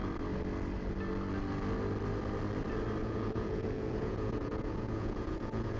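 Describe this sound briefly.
Motorcycle engine running steadily while riding along the road, its note shifting a little in pitch.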